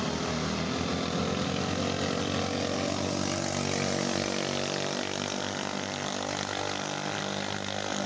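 Small single-cylinder engines of ketinting racing boats running steadily at high power.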